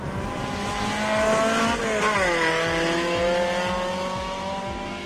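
4x4 drag vehicle's engine at full throttle down a dirt strip: the pitch climbs, drops sharply about one and a half seconds in as it shifts gear, then climbs again.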